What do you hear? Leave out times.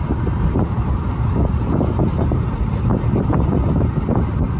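Road noise inside a moving taxi: a steady low rumble of tyres and engine, with frequent short clicks and knocks.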